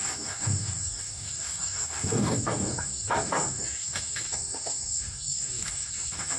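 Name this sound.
insects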